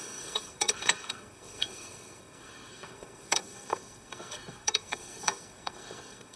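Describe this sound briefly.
Steel wrenches clicking and clinking against hydraulic hose fittings as they are turned and tightened: irregular sharp metallic clicks, some coming in quick little clusters.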